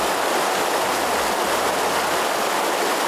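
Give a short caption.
Mountain stream rushing and splashing over boulders in shallow rapids.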